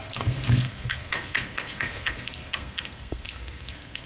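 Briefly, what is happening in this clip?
Pug puppy whimpering in many short, high squeaks that fall in pitch while it feeds from a milk bottle.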